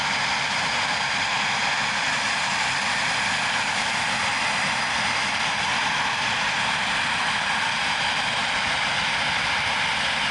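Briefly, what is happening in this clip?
Eurofighter Typhoon jets' EJ200 turbofan engines running steadily: a loud, even jet noise with a faint whine that neither rises nor falls.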